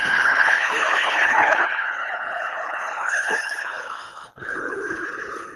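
Animal-like creature noises, continuous, with a brief break about four and a half seconds in.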